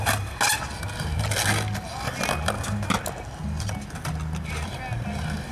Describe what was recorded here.
Tempelhof, skaters and freestyle cyclists practising, (Sony PCM D50, DPA4060)